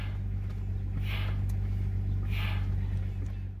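Jeep Grand Cherokee ZJ engine idling, heard from inside the cabin as a steady low hum. Two soft hisses, about a second and a half and two and a half seconds in, come as the brake pedal is pumped to firm up a soft pedal after the new brakes went on.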